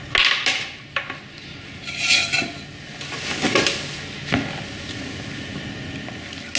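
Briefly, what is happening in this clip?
A few light knocks and thuds.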